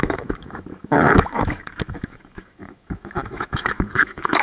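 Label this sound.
water splashing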